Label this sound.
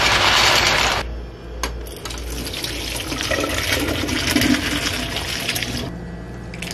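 water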